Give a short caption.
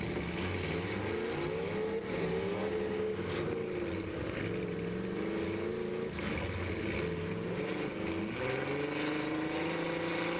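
Demolition derby car's engine revving hard and dropping back over and over, heard from inside the stripped-out cab.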